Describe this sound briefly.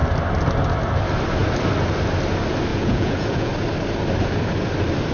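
Long-distance passenger train running on the rails: a steady rumble.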